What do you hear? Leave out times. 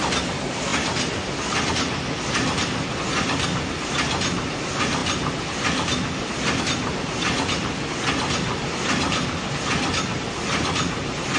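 Paper cup forming machine with a hot-air sealing unit running in production, its mechanism giving a loud, steady, rapid rhythmic clatter of repeated strokes.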